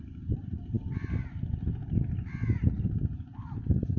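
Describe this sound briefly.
A few short bird calls over a low, uneven rumble.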